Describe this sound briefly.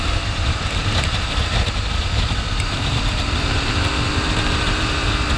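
Aprilia Tuareg 660's parallel-twin engine running while under way, mixed with wind and road noise.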